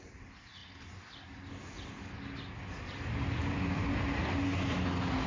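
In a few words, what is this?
birds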